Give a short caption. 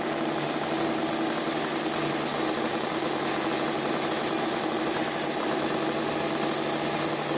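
Kawasaki KR500 racing motorcycle's two-stroke square-four engine running at a steady idle, its pitch shifting slightly a couple of times.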